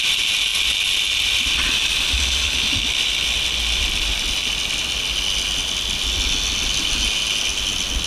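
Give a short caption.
Zipline trolley pulleys running along the steel cable, a steady high-pitched whir that slowly fades as the ride slows, with occasional wind thumps on the microphone.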